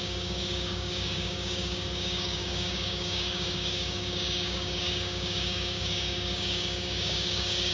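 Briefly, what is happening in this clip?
Automatic tunnel car wash running: cloth washer curtains and brushes working over a car under water and foam spray, with a steady hiss and a machinery hum holding a few steady tones.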